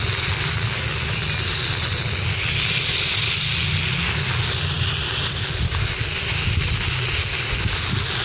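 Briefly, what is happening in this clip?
A lump of sodium metal skating on water and fizzing with a steady hiss as it reacts and gives off hydrogen.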